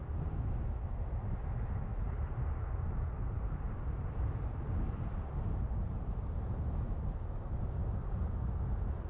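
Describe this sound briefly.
A car driving at a steady speed, with constant road and tyre noise and a heavy low rumble.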